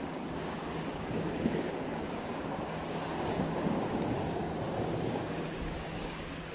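Small waves breaking and washing up on a sandy beach in a steady surge, with wind on the microphone.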